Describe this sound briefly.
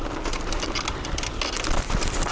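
Mountain bike rolling fast down a rocky dirt track.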